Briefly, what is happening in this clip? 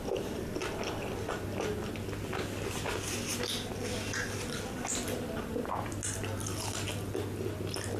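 Close-miked chewing and biting of food, crunchy fried pakoras and soft rice, with many short crisp crunches and wet mouth clicks over a faint steady low hum.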